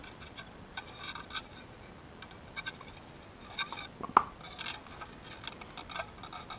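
Small screwdriver tightening the negative post screw on a rebuildable dripping atomizer deck: faint metallic clicks and scrapes, with one sharper click a little past halfway.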